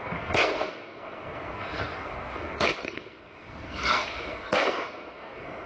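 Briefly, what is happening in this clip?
Aerial fireworks bursting.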